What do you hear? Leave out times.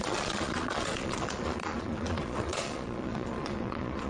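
Crunching of seasoned potato chips being chewed.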